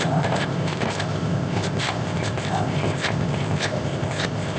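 A stack of trading cards being flipped through one at a time in the hands: light scattered flicks and slides of card on card, with one sharper snap about one and a half seconds in, over a steady low hum.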